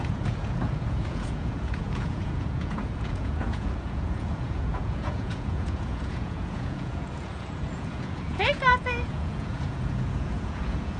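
Steady low rumble of a moored water taxi's engine idling, with scattered light footsteps on the gangway. A short rising call is heard about eight and a half seconds in.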